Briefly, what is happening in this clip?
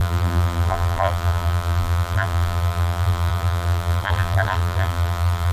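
Open-microphone background.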